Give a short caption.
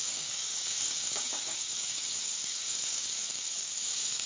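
Chopped tomato, shallots and green chilli sizzling steadily in hot oil in an aluminium pan as they sauté.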